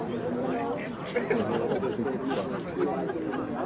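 Chatter of several people talking at once, their voices overlapping, with one brief sharp sound about one and a half seconds in.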